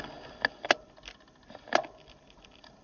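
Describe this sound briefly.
Road bike riding over city streets, heard through a handlebar-mounted camera: wind rumble and road noise with rapid, constant rattling and clicking.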